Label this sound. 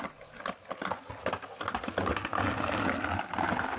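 footsteps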